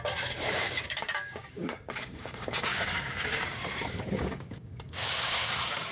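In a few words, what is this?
tool handling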